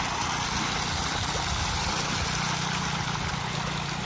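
Steady splashing and rushing of pond water as a shoal of pangasius catfish churns the surface while feeding, over a low steady hum.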